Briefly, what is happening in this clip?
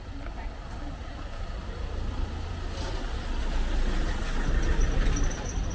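Taxi van driving slowly past on a narrow street.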